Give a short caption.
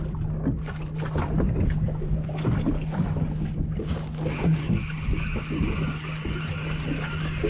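Water slapping against a small boat's hull, with knocks from handling rods and gear, over a steady low hum.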